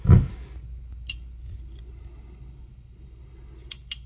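Metal clicks of Duratech cobra-head water pump pliers as the push-button selector is worked and the jaw is shifted along its toothed slide. A click and a soft knock at the start, another click about a second in, and two quick clicks near the end.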